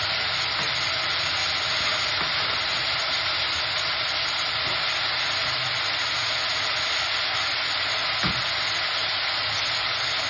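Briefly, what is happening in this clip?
Sliced onion, carrot and bell pepper frying in an aluminium pot, a steady sizzle.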